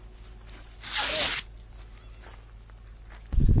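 A short burst of dry rustling and crackling, about half a second long, about a second in: dry grass and crop stalks crushed underfoot as someone climbs down into a ditch. A voice starts talking near the end.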